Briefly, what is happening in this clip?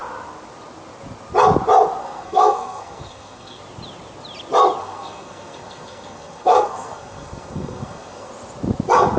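A dog barking over and over behind a wooden fence.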